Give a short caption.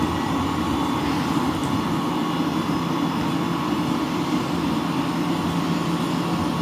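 Steady mechanical hum of a running room appliance, even in level throughout, with a faint steady tone above it.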